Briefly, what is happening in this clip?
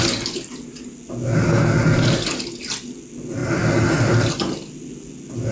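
Black & Decker BPWM09W portable washing machine agitating in its wash cycle.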